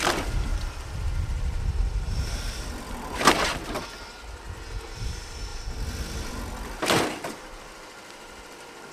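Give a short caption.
Ford pickup truck's engine running and revving in surges.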